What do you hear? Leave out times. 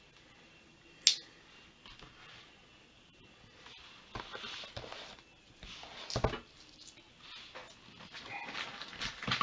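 A cardboard hobby box of trading cards being handled on a wooden desk.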